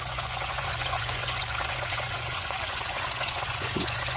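Shallow water flowing and trickling steadily over a sandy, stony canal bed.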